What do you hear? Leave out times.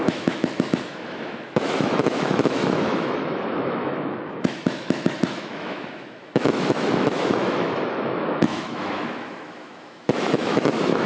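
St8ment 'Hermanos' consumer fireworks cake firing shot after shot: sharp reports and bursts over dense crackling.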